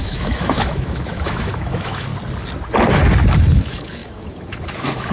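Water churning and splashing against a boat's hull as a hooked albacore tuna thrashes at the surface, under steady wind on the microphone. A louder, deep rushing burst lasts about a second, about two and a half seconds in.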